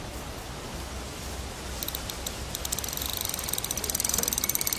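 Spinning fishing reel clicking in a fast, even run of ticks that starts about two seconds in and grows louder, as a hooked fish is played on a feeder rod. Before that, only a steady hiss.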